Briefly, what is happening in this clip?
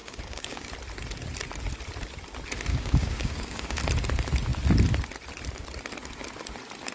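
Rain falling on pond water and waterside plants: a steady, fine patter of many small drops.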